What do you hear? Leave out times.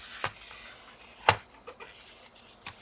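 Acer Aspire S7-391 laptop's bottom cover being handled and pried off.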